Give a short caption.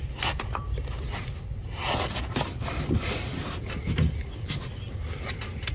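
Small quarter-inch ratchet and socket working a coil-pack bolt among plastic parts and wiring, giving scattered faint clicks and scrapes.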